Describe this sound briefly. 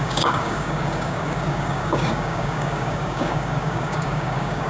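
Kitchen knife working an onion on a wooden cutting board: scattered, irregular knocks of the blade on the board.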